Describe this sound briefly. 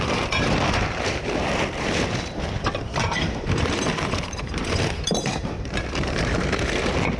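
Paper crinkling and rustling as a breakable item is wrapped, with light clinks of the pieces being handled.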